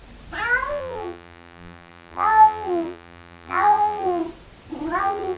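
Domestic cat yowling over and over: five drawn-out meows about a second apart, each rising and then falling in pitch.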